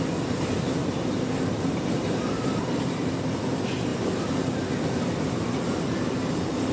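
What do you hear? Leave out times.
Steady roar of a crystal glassworks floor, the furnace and workshop machinery running.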